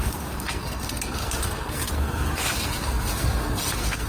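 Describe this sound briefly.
Crackling and rustling of plant stems and brush being cleared from a garden bed, with irregular sharp snaps and a low rumble underneath.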